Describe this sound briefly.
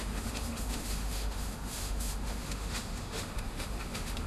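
A person biting and chewing pork spare ribs braised in coconut water, close to the microphone, with many short sharp mouth clicks scattered throughout.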